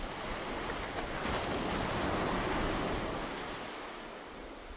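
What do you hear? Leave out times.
A rushing, surf-like noise with no distinct tones.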